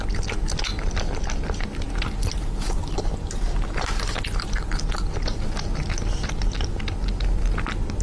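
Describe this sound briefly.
Close-miked chewing and biting of soft cocoa-dusted chocolate pieces, with many short wet mouth clicks and smacks throughout, over a faint low hum.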